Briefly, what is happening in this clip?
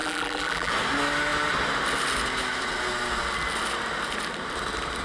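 Rotax two-stroke kart engine racing.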